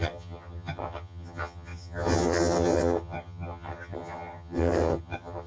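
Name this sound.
noodle slurping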